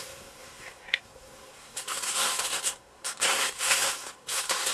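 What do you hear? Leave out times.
Oiled pumpkin wedges sizzling in a hot pan on a wood-burning camp stove.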